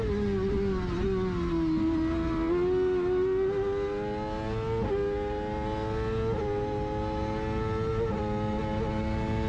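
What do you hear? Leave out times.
BRC B59 race car's engine at high revs under hard driving, heard from inside the cockpit. Its pitch climbs and dips and jumps abruptly several times at gear changes.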